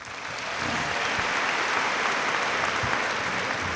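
Audience applauding: the clapping swells over the first second, holds steady, and begins to fade near the end.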